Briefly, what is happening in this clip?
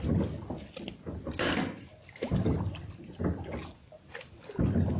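Oars rowing a small boat.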